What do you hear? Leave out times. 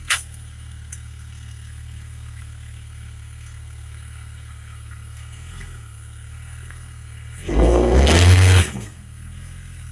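Off-road SUV engine idling low while crawling up a rock ledge.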